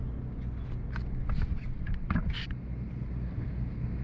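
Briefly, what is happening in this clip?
A steady low machine hum with several even tones, broken by a handful of knocks and clatters and two short hisses.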